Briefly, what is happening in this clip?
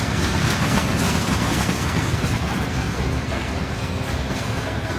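Loaded coal hopper cars of a freight train rolling past close by: a steady rumble of steel wheels on rail with rapid clickety-clack over the rail joints.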